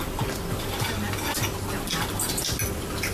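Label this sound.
cutlery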